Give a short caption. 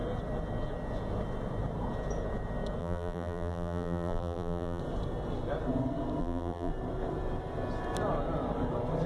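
CSR electric multiple unit running, heard from inside the passenger car: a steady rumble of wheels and running gear under the whine of the electric traction drive.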